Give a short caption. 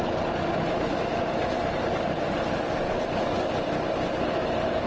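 Agrowindo AGR-CH250 multipurpose grass chopper running loud and steady with an even mechanical hum while cucumbers and bitter melons are fed into its hopper and chopped.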